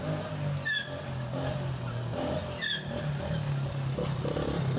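Quad ATV engine running steadily as the four-wheeler approaches in a wheelie, growing louder toward the end. Short, sharp, high-pitched chirps come about a second in and again near three seconds.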